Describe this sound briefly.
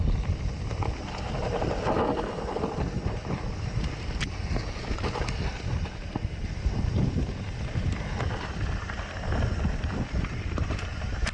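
Wind buffeting the microphone as a mountain bike rolls fast down a dirt forest trail, with tyre rumble over dirt and leaf litter and small rattles and knocks from the bike.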